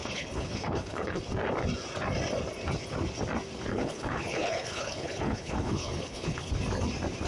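Running noise of a moving passenger train heard from inside a coach: a steady rumble with irregular knocks of the wheels on the rails, mixed with wind.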